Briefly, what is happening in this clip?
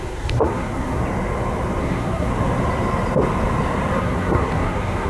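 Distant train approaching: a low rumble.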